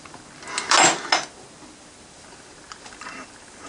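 A kitchen knife knocking and scraping briefly on a bamboo cutting board about a second in, as a soft black garlic clove is cut, followed by faint handling sounds.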